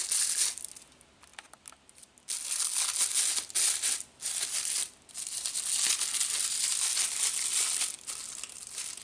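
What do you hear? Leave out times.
Clear plastic wrapping crinkling as it is pulled off a roll of carbon (thermal-transfer) printer ribbon, in irregular bursts of rustling with a couple of short pauses.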